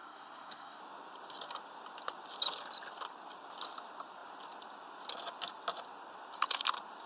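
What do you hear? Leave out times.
Small birds feeding at a peanut and seed feeder: many irregular sharp clicks and scratches as beaks peck and claws grip the perches and mesh.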